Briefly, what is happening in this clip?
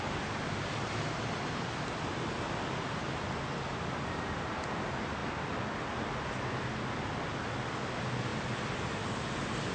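Steady roar of city road traffic mixed with a BTS Skytrain electric train running slowly towards the station on its elevated track.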